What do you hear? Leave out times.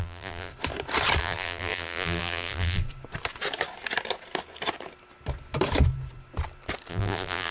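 Cardboard hobby boxes and foil trading-card packs being handled and opened: tearing and crinkling mixed with sharp knocks on the table.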